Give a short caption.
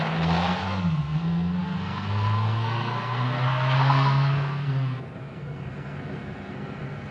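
Car engine running on the move, its pitch rising and falling as it revs, with abrupt jumps in level and tone.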